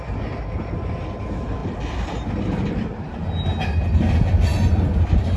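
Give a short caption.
Freight train passing: covered hopper cars and a tank car rolling on the rails behind a diesel locomotive.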